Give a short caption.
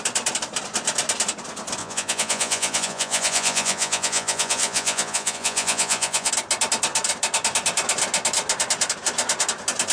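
Roller coaster lift-hill chain and anti-rollback ratchet of Goliath's steel hyper coaster clacking rapidly and evenly as the train is hauled up the lift hill.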